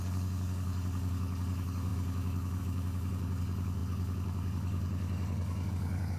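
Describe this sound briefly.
Dodge Charger's 392 (6.4-litre) HEMI V8 with Corsa long-tube headers, an X-pipe and no mufflers or resonators, cold-started: a short crank.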